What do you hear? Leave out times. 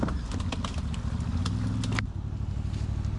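ATV engine revving up and down in repeated bursts of throttle as the quad climbs a steep, muddy trail under load.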